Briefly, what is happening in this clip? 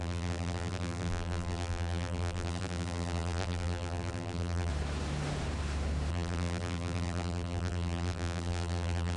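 Sportfishing boat's engines running steadily at cruising speed, a deep low drone under the rushing hiss of the churning wake.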